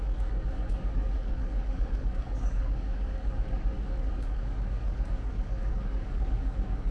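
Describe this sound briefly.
Steady low rumble of a ship's machinery, with a faint steady hum over it.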